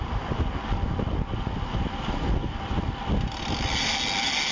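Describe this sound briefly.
Wind rumbling on a bicycle-mounted camera's microphone while riding, over the noise of passing traffic.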